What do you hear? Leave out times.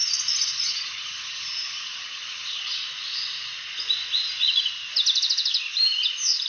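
Many small birds chirping and twittering in short high calls and quick trills over a steady hiss.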